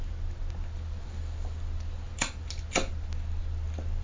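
Long-nosed utility lighter clicking as it is sparked to light a solid-fuel burner: two sharp clicks about two and a half and three seconds in, with a few fainter ticks around them, over a steady low hum.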